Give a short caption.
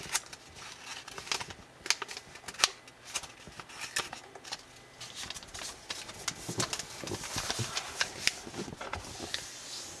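Thin square colored origami paper rustling and crinkling as it is folded and creased by hand, with many quick crisp clicks and snaps as the folds are pressed.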